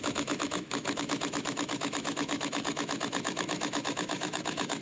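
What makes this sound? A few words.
camera shutter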